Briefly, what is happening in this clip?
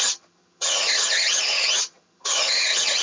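Parkside Performance PBSPA 12 B2 12 V brushless cordless drill driver drilling hole after hole with a 10 mm bit.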